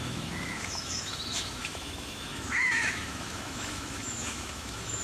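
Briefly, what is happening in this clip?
Pit bull chewing raw chicken, a low, uneven gnawing sound, while birds call.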